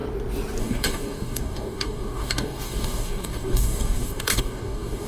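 Handling noise of computer drives and a ribbon cable being positioned by hand: a few sharp clicks and knocks of metal and plastic drive casings, the loudest about four and a half seconds in, over a steady low hum.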